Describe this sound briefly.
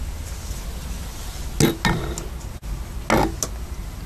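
A handful of sharp metallic clicks and knocks, a tool and hands against the gearbox shift linkage while the shift rod is worked off its ball joint.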